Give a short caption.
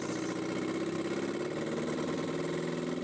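Hyundai Coupé four-cylinder engine catching and running with its valve cover off, camshafts turning in frying oil used as engine oil.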